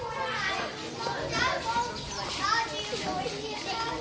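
A crowd of schoolchildren chattering, many high voices overlapping one another.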